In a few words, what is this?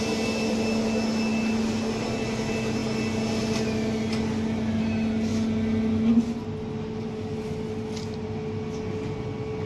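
hopper loader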